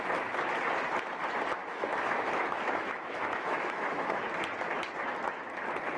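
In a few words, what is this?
audience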